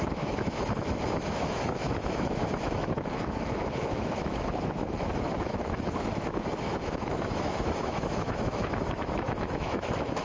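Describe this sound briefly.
Steady running noise of a train moving at speed, heard from inside the carriage: wheels on rails and rushing air, without a break.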